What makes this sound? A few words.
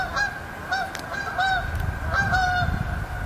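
goose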